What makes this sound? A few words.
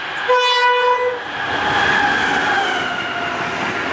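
train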